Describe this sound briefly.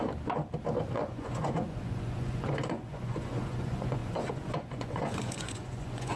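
Light metallic clicks and knocks of a heavy battery cable lug and nuts being handled and fitted onto the brass studs of an ANL fuse holder. A steady low hum runs underneath.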